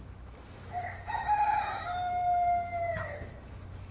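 A single long rooster crow, starting about a second in and lasting about two seconds, held on one pitch before dropping away at the end.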